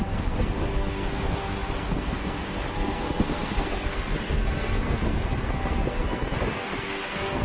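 Sea surf breaking and washing over the shallows, with wind buffeting the microphone.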